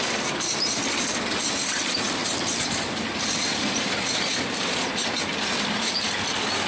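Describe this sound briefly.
Bicycle rolling along a paved path: a steady rush of tyre and air noise with continual light rattling and clicking from the bike.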